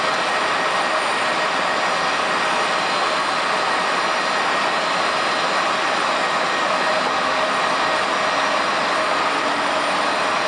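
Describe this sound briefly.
Steady jet whine from an Airbus A320-211 during pushback, holding level throughout.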